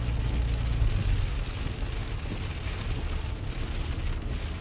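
Vehicle cab noise while driving in heavy rain: a steady low engine and road rumble with rain hitting the windshield.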